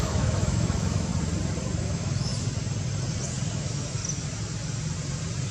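Steady low rumble of outdoor background noise, with a few faint high chirps about two to three seconds in.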